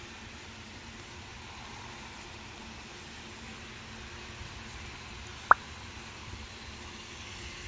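Steady low rumble of road traffic and outdoor ambience, with one sharp, very short pop about five and a half seconds in.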